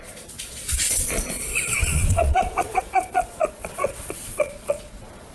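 A rustling scuffle, then a quick run of about a dozen short, high yips from a small dog, about four a second, with a brief breathy puff near the end.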